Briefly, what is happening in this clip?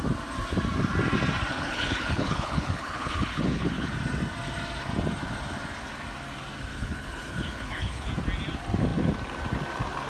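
Helicopter circling overhead.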